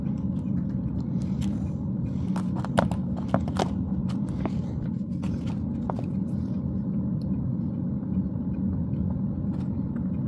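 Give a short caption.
Small clicks, taps and crackles from handling wires, solder and steel pliers.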